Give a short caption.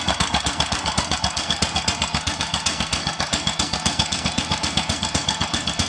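1946 Fairbanks Morse Z Style D 2 HP single-cylinder, magneto-fired, throttle-governed engine running steadily, each firing stroke heard as an even rapid beat.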